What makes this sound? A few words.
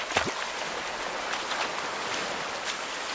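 waves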